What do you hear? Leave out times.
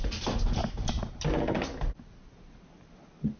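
Handling and carrying noise as a plate of food and a glass are picked up and carried across a room: scattered light clicks.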